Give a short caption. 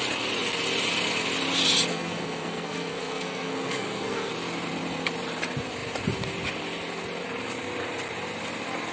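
A small motor or engine running steadily with a low hum.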